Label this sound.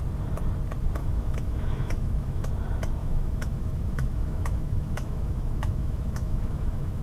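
clicks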